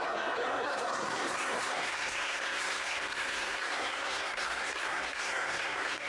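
Live theatre audience applauding, mixed with some laughter near the start.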